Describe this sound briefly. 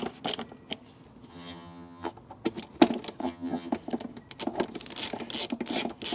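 Ratchet screwdriver clicking in quick runs as screws are driven into a plastic air box to fix a mass airflow sensor.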